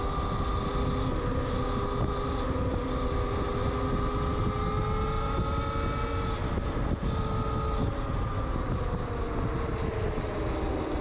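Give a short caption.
Talaria Sting R MX4 electric dirt bike riding along: the electric motor whines under heavy wind rush. The whine climbs a little.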